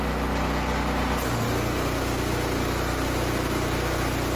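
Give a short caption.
Honda GX390 single-cylinder engine running a belt-driven pressure washer pump.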